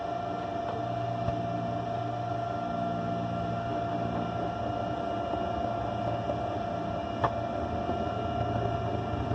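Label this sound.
hum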